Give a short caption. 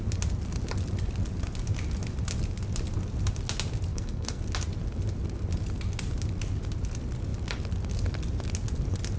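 Wood fire crackling: irregular pops and snaps of burning firewood over a steady low rumble of the flames.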